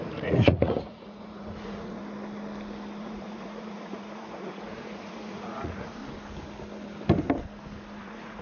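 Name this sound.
hum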